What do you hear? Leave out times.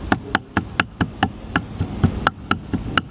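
Cleaver mincing food on a round wooden chopping block.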